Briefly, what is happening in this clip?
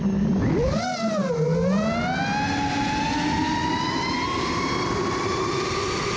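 Brushless motors and propellers of an iFlight Nazgul FPV quadcopter on a 6S battery, heard from its onboard GoPro: a loud, pitched whine.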